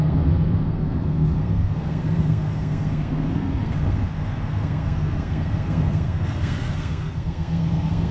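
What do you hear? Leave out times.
Steady rumble and low hum of a Trenitalia regional express train running along the track as it climbs a mountain line, heard from inside the passenger coach.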